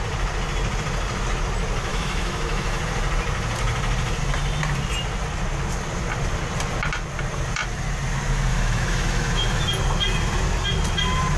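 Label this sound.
background hum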